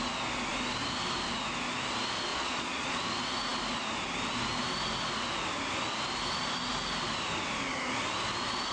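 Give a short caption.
A few knocks.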